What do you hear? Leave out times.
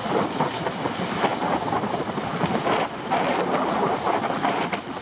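Skis scraping over groomed, packed snow during a downhill run, with wind rushing over the action camera's microphone: a steady rushing noise that rises and falls in level.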